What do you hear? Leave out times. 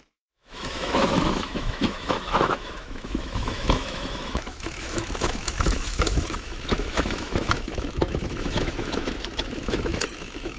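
Mountain bike riding down a steep, rocky trail, heard from an action camera on the bike or rider: tyres rolling and knocking over rocks and roots and the bike rattling, over a steady rumble of wind on the microphone.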